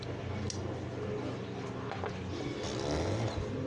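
A glass jar handled close to the microphone, with a few light clicks, over a steady low hum.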